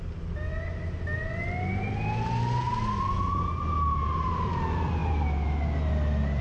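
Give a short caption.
Off-road 4x4 engines revving up and dropping back as the vehicles drive through deep mud.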